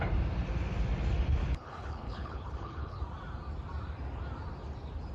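Outdoor ambience: a low wind rumble on the microphone for the first couple of seconds stops abruptly, followed by a quieter stretch with a few faint bird calls.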